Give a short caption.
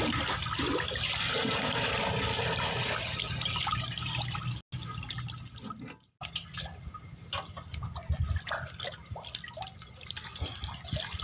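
Water poured from a metal bucket into the tube well pump's pipe, splashing and gurgling in two louder pours, to prime the pump before the diesel engine is started. Before that, a fainter trickle of diesel poured through a funnel into a plastic jerrycan.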